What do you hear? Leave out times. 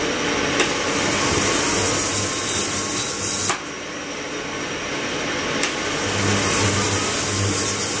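Ultrasonic tank running with its water circulating: a steady hissing noise.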